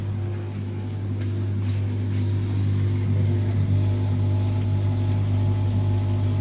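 The motor of a Lux WH 262 front-loading washing machine is running with a steady low hum, but the drum does not turn.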